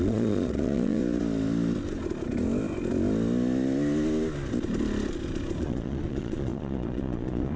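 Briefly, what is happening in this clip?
KTM 300 two-stroke dirt bike engine on the rider's own bike, its revs rising and falling over and over as it rides the trail.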